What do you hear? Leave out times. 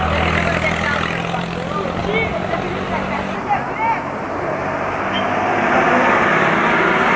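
Street traffic.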